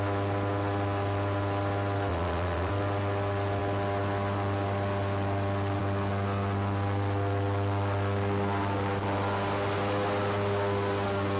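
Airboat's engine and large air propeller running loud and steady at speed, a deep, even drone with a hiss of air over it.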